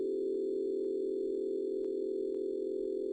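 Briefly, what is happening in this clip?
A steady drone of several held pure tones, layered into one unchanging chord, for sound-healing meditation.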